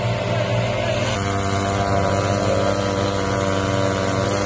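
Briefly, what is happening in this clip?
Small engines of portable forest-firefighting blowers running steadily, a droning hum.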